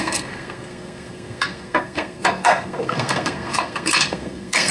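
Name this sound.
ratchet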